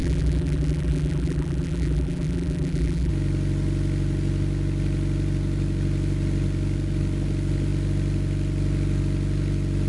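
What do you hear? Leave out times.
Cold start of a Subaru BRZ's flat-four engine through a MagnaFlow cat-back exhaust.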